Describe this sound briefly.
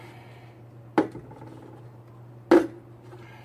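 Snap-on plastic lid of a 5-gallon water bucket being pried loose around its rim.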